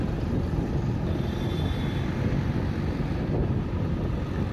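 Steady wind rush on the microphone mixed with traffic and tyre noise on a wet road, heard while moving through traffic. A faint thin high tone sounds for about a second, starting a little over a second in.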